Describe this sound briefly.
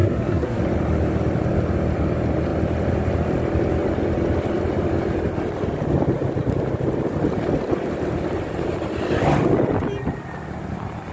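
Motorcycle engine running steadily while riding at cruising speed, with wind noise on the microphone.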